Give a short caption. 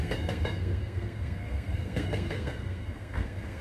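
Container freight train passing close at speed: a steady low rumble of the wagons.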